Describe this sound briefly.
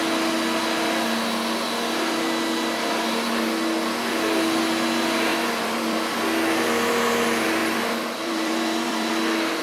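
Electrolux Power System Z1710 1400 W bagged upright vacuum cleaner switching on, its single-speed motor rising briefly in pitch and settling into a low-pitched hum with a faint high whine. The noise swells and eases as the cleaner is pushed back and forth over carpet.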